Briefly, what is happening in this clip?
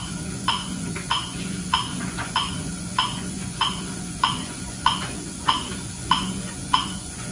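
Metronome ticking steadily, about 100 beats a minute, setting the pedalling cadence of 50 RPM on a cycle ergometer during a submaximal exercise test. A faint low hum lies underneath.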